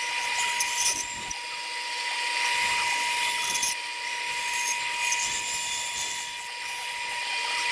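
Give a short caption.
Bandsaw running with a steady whine while a small wooden block is fed through the blade to cut out a fish-shaped lure blank. The cutting noise swells and eases as each cut is made.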